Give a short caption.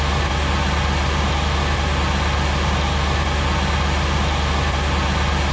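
Car engine running steadily at a constant speed, a low, even rumble with no revving.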